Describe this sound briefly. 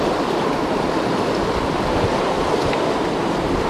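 Fast river water rushing steadily over rapids and riffles.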